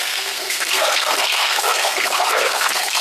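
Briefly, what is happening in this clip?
Running water trickling and splashing, with irregular louder splashes throughout.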